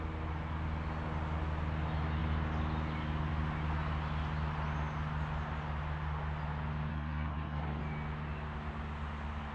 Büchelstraße, Bonn, Alemania - The Edge
Nordrhein-Westfalen, Deutschland, 14 June 2021